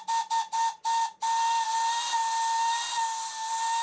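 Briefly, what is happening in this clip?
Small 5/8-inch brass model steam whistle fitted with a resonance chamber, blown with compressed air from an airline that isn't sealing well. It gives a run of about ten short toots.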